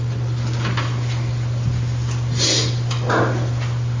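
A pause in the speech: a steady low hum, with two brief soft noises about two and a half and three and a half seconds in.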